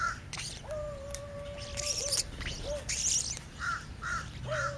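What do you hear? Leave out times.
American crows cawing, in quick runs of several caws at a time, repeated throughout.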